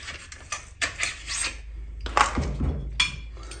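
Metal parts of a Smith & Wesson Response carbine being handled as its bolt is drawn out of the opened receiver: scattered light clicks, with brief scrapes about a second in and again a little past two seconds.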